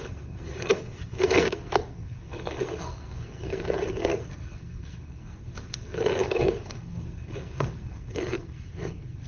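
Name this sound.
hairbrush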